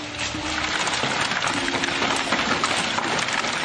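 Hailstones falling hard on a wooden deck and lawn, a dense, steady clatter of many small strikes.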